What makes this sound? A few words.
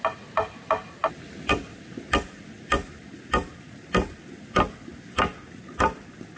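hammer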